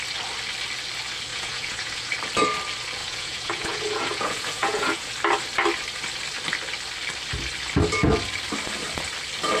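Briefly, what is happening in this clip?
Two whole fish sizzling steadily in hot oil in a wok.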